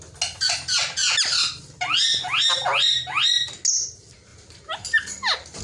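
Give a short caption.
Alexandrine parakeets giving loud, harsh squawks and chatter: quick runs of calls that slide down in pitch.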